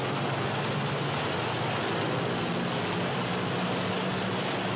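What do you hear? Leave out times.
Northrop P-61 Black Widow's twin Pratt & Whitney R-2800 radial engines running at low power as the aircraft taxis: a steady, heavy engine noise.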